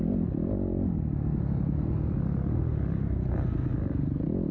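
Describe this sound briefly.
Onboard sound of a dirt bike engine ridden hard, its pitch rising and falling over and over with the throttle and gear changes.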